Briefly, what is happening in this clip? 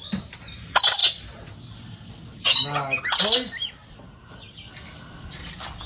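Galah cockatoos calling with harsh, high-pitched screeches.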